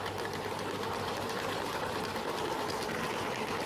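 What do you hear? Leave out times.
Lego model train running with the camera riding on it: its small electric motor whirs under a rapid, dense clicking rattle of plastic wheels on plastic track.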